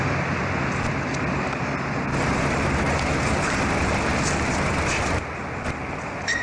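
Steady road traffic noise with a low engine hum, a few faint clicks on top; it drops somewhat quieter about five seconds in.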